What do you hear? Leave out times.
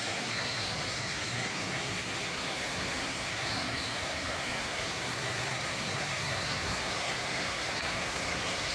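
Shallow rocky creek rushing steadily over stones.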